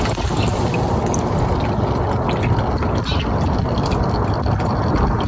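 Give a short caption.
A backyard fountain's thin stream of water trickling off a rock edge and running down the fountain face, a steady faint trickle with scattered small drips.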